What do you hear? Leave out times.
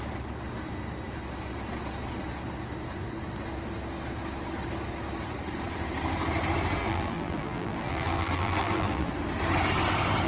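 Class 37 diesel locomotive's English Electric V12 engine idling.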